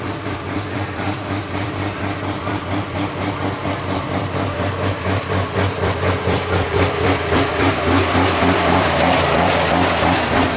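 Diesel pulling tractor engine idling with a steady low drone and a regular pulsing beat a few times a second, growing louder toward the middle and then easing off.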